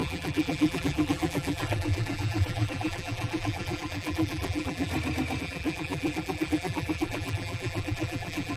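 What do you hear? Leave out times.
Dematron CNC programmable sewing machine stitching a grid pattern into nylon webbing: the needle runs fast and steadily over the motor's hum, starting suddenly.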